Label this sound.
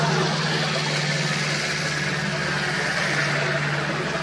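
engine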